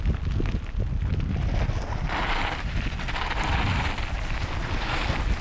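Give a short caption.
Wind buffeting the microphone of a camera riding on a moving mountain bike, a steady low rumble, with the tyres crunching over a loose gravel trail.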